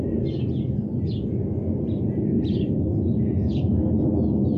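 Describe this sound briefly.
Small birds chirping rapidly throughout.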